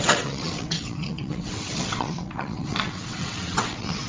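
A man chewing a large bite of pizza with his mouth closed: faint, irregular wet chewing sounds over a low steady hum.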